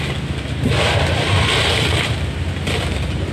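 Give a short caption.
Scraping, knocking and rustling as pigeon feeders are handled at a wire cage.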